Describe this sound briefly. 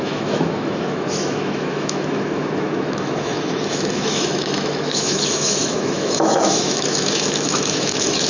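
A hot coal in a steel ladle sizzles as oil is poured onto it to smoke minced meat.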